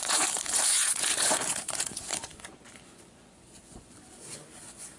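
Plastic wrapper of a hockey card pack crinkling and tearing as it is opened, with lots of sharp crackles, for about two and a half seconds; after that only faint handling ticks.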